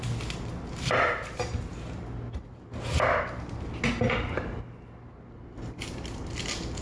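Chef's knife chopping an onion on a wooden cutting board: two loud knocks of the blade hitting the board and a few lighter ones, unevenly spaced, dying down in the last couple of seconds.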